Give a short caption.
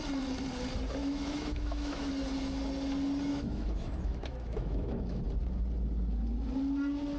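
Heil Freedom rear-loader garbage truck running a packing cycle.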